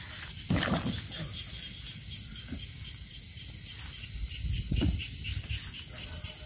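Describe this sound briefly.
Insects trilling steadily at night in one high, pulsing tone, with a couple of dull thumps.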